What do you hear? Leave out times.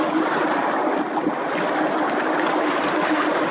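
Tokara-class patrol vessel Chikugo, driven by three waterjets, running past at high speed: a steady machinery hum under the rush of its wake, with wind on the microphone.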